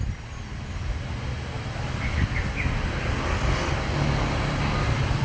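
Low engine rumble of a passing vehicle growing steadily louder, with a few short high chirps about two to two and a half seconds in.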